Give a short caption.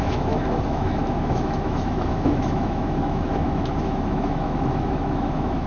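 Isuzu Erga city bus's six-cylinder diesel engine idling steadily, heard from inside the passenger cabin, with a few light knocks.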